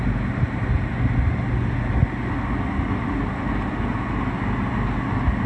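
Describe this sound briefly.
Sunnen MBB-1660-K honing machine running steadily, its belt-driven spindle turning at about 800 RPM with a smooth, even hum. A few light clicks from the controls being handled.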